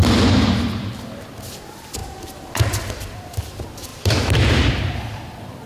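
Aikido breakfalls on tatami mats, twice: each a sharp slap and thud as the thrown partner lands, followed by about a second of fading swish as the body and hakama roll out across the mat. Smaller knocks of feet and hands on the mat come in between.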